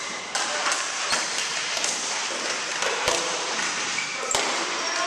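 Hockey sticks and ball knocking on a wooden gym floor during play: a run of about five sharp, scattered clacks, each echoing in the large hall.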